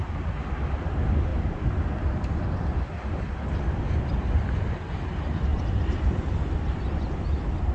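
Steady low rumble of a vertical-lift bridge's span being lowered on its machinery, with wind buffeting the microphone.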